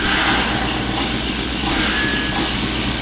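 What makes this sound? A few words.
machine drone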